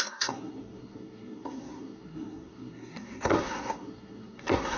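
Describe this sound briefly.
Sharp knocks of a kitchen knife chopping tomatoes on a bamboo cutting board, coming in irregular clusters, over a steady low hum.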